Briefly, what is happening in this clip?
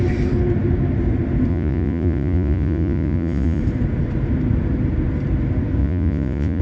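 Jet airliner cabin noise while taxiing: a steady low rumble with a faint, steady whine over it.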